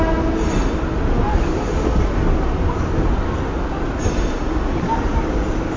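Suburban electric local train running, with a steady rumble of wheels and track heard from the open doorway. A train horn is sounding at the start, one held tone that stops about half a second in. A few brief higher rattles come over the points later.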